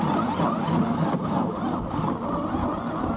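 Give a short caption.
Radio-controlled scale crawler's 50T electric motor and gears running as it crawls over loose limestone rock, with tyres and stones crunching and clicking. It fades as the truck moves away up the slope.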